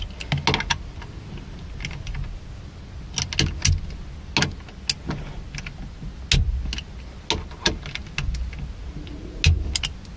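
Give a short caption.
Hand tools clinking and clicking against steering-wheel bolts and the quick-release hub as the wheel is bolted on: scattered, irregular sharp metallic clicks.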